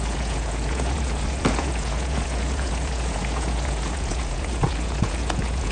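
Tomato sauce bubbling softly at a simmer in an enameled cast-iron pan, with a few faint taps and plops as tomato slices are laid into it.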